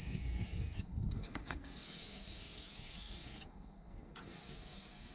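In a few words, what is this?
dog whistle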